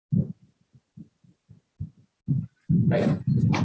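A pause in a man's speech with a few short, soft, low sounds close to the microphone, then his voice returns with "Right" near the end.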